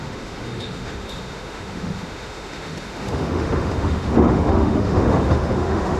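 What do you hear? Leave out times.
Thunder of a tropical storm rumbling over steady rain.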